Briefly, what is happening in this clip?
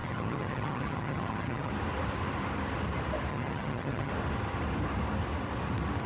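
Tobu 50090 series electric train running at speed, heard from inside the passenger car: a steady low rumble of wheels on rail.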